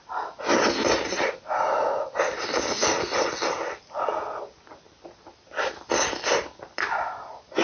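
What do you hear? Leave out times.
Close-miked eating of a soft, wet potato and tomato gratin: chewing and mouth noises in irregular noisy bursts with quiet gaps between.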